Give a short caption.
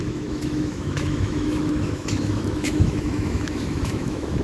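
Road traffic on a city street: a steady low rumble.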